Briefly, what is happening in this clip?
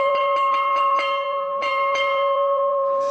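Wall-mounted railway station bell rung by hand, its clapper struck against it in quick runs of many strikes over one steady ringing tone.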